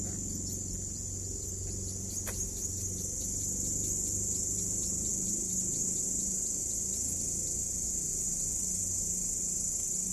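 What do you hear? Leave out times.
Crickets chirring in a continuous, even, high-pitched night chorus.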